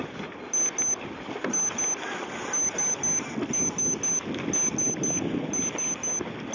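Sailing race start timer beeping out the final seconds of the countdown to the start: a group of short, high beeps about once a second, two per group at first and three per group over the last few seconds. Steady rushing wind and water noise runs underneath.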